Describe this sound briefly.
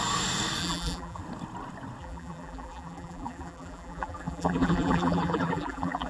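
Scuba diver breathing through a regulator underwater.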